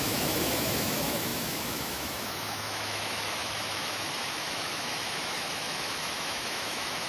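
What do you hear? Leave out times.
Waterfall cascading over rocks, a steady rushing of falling water with no breaks.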